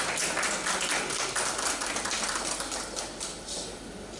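Audience applauding: a clatter of many hand claps that thins out and fades near the end.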